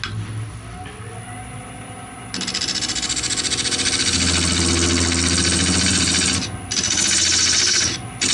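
Wood lathe spinning a stabilized (resin-impregnated) wood lid while a gouge hollows out its inside: a dense rasping cut that starts about two and a half seconds in and stops and starts again twice near the end as the tool is lifted. Before the cut only a low lathe hum is heard.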